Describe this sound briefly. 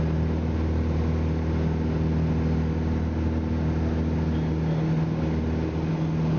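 Piper PA-28 Warrior's four-cylinder Lycoming engine and propeller running steadily, heard inside the cabin during takeoff and climb-out, a loud even drone with no break.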